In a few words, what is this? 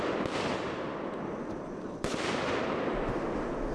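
firework battery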